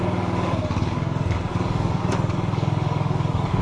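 Radio-controlled model excavator running its motor steadily under load, a pulsing mechanical drone, as its arm pushes into a model house. A few sharp knocks come through, about two seconds in and again near the end.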